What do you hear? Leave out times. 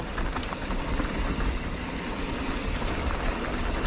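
Mountain bike riding fast down a dirt trail, heard from a camera on the rider: a steady rush of wind over the microphone and the rumble of the tyres, with occasional knocks and rattles over bumps.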